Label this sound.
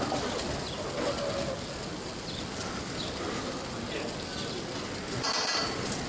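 animal scuffle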